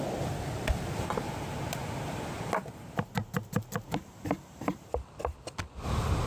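Large kitchen knife slicing an onion on a wooden board: a quick run of about a dozen sharp chops, roughly four a second, each blade strike knocking on the wood.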